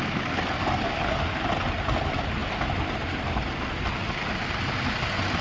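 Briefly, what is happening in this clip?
Lego 9V train running along its track: a steady rolling noise of the motor and wheels on the metal rails.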